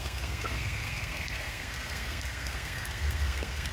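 Light rain: a steady hiss with scattered small drip ticks, over a low rumble.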